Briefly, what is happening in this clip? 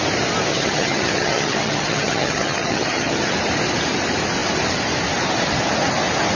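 Fast water rushing down a concrete channel and over the falls: a steady, even rush with no breaks.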